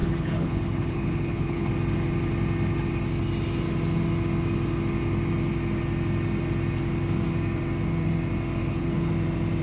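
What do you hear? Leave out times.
Edmiston hydraulic circular sawmill running steadily: its power unit and hydraulics drone loudly with a constant hum, unbroken throughout.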